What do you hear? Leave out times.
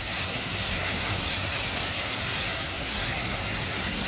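Freight cars of a passing train rolling by: a steady rumble and rush of steel wheels on the rails.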